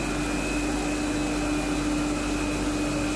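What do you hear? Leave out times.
HDPE double-wall corrugated pipe extrusion line running: a steady machine drone with a constant low hum and a thin high whine over it.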